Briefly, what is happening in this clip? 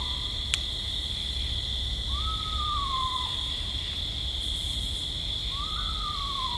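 Eastern screech-owl calling.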